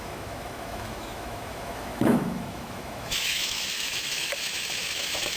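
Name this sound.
air release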